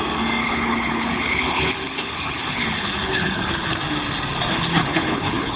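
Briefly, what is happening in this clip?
Autocar ACX garbage truck with a Scorpion automated side-loader body driving off and turning around: its diesel engine rises and falls in pitch.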